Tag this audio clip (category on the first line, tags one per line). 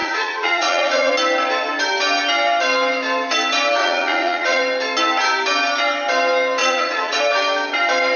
Soundscapes > Urban
outdoor
field-recording
church
ringing
bells